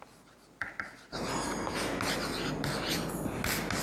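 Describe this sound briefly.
Chalk writing on a blackboard.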